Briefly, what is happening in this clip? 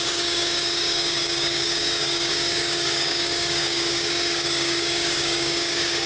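DeWalt cordless drill running steadily at full speed with an unbroken whine, spinning an e-cigarette's tube while it is cut open.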